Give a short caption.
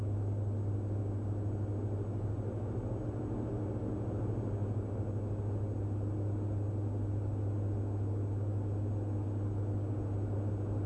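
Steady cabin drone of a Diamond DA42 NG's twin diesel engines, Austro AE300s running on Jet A, and their propellers in level flight: an even, low hum that holds constant.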